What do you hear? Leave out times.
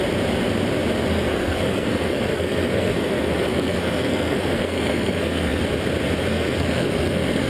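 BAC Jet Provost's single Viper turbojet running steadily, heard inside the cockpit as a constant dense rush of engine and air noise. A faint steady hum comes and goes in it.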